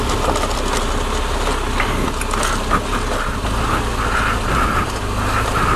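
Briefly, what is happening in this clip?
BMW R 1250 GS boxer-twin motorcycle being ridden, engine running steadily under wind rush on the microphone, with scattered knocks and rattles.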